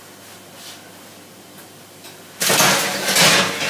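Oven door opened and a baking tray drawn out over the oven rack: a loud scraping sound about two and a half seconds in that peaks twice and lasts just over a second.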